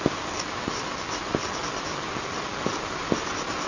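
Marker pen squeaking faintly across a whiteboard in short quick strokes as words are written, with a few light taps of the tip.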